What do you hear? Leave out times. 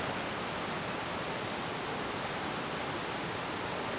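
Steady rush of flowing river water and falling rain.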